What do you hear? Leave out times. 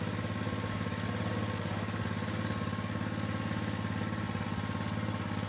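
Outrigger fishing boat's engine running steadily at a constant pitch.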